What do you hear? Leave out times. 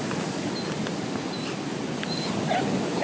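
Steady wash of ocean surf and wind.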